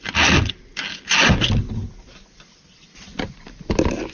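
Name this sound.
file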